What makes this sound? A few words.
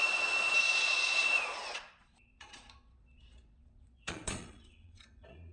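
power tool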